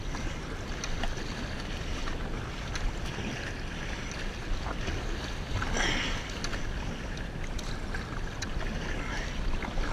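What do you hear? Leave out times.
Kayak paddle strokes dipping and splashing in choppy seawater, with small waves lapping against the hull.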